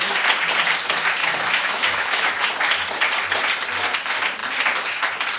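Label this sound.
audience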